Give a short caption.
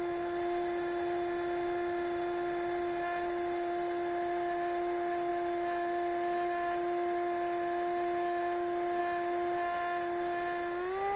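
Electric ducted fan of a foam RC F-16 model jet whining in flight, heard from its onboard cockpit camera.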